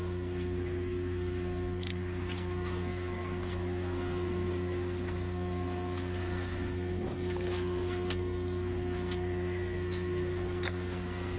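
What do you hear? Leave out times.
A fishing boat's engine running steadily: a constant low hum with a few fainter steady tones above it. Scattered light clicks and knocks come from the fish and tackle being handled on deck.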